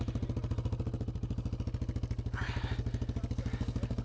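Quad bike engine idling steadily with an even, rapid beat.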